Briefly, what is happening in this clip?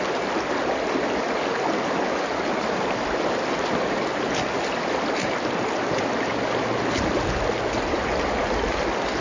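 Shallow stream running steadily over pebbles and stones, a continuous rushing and babbling of water.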